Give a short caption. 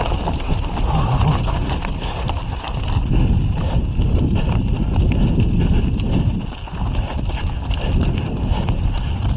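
Mountain bike clattering down a loose rocky trail: tyres crunching over stones and the bike rattling, with frequent sharp knocks, over a steady wind rumble on the bike-mounted camera's microphone.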